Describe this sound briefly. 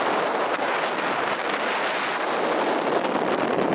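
Strong wind buffeting the microphone beside a choppy, whitecapped lake.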